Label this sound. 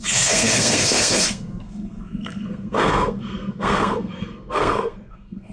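aerosol spray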